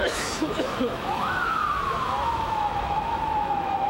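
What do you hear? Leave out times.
Emergency vehicle siren wailing over steady street noise.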